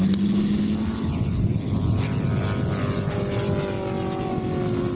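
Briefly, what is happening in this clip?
Large-scale radio-controlled model Focke-Wulf Fw 190 flying past, its propeller engine droning with a pitch that slides slowly down as it passes.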